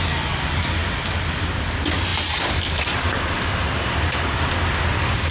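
Scattered light clicks and taps as a long screwdriver and hands knock against a disassembled laser printer's metal chassis and plastic parts, a quick cluster of them midway and the sharpest single click near the end, over a steady low hum.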